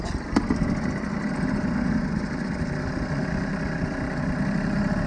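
Small outboard motor on an inflatable dinghy running steadily, getting slightly louder toward the end, with a single click about half a second in.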